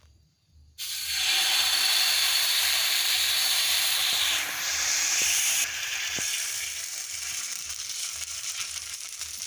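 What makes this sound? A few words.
frying batter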